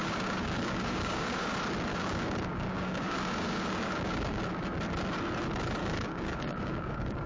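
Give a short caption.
Wind buffeting the microphone of a camera on a moving vehicle, over a steady engine drone with a thin high whine.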